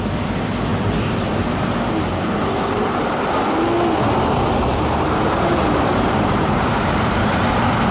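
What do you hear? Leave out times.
Road traffic at a street intersection: cars and larger vehicles passing, with tyre and engine noise and a steady low engine hum throughout.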